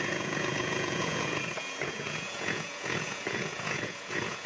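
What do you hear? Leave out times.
Electric hand mixer running steadily, its twin beaters whisking egg whites and sugar in a stainless steel bowl into stiff meringue.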